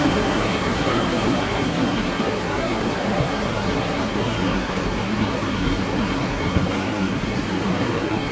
Rue Charles Domercq, Bordeaux, France - BDX Gare 02
train station
Captation : ZOOMH6